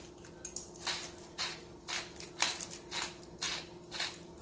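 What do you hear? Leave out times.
Twist pepper mill grinding black pepper.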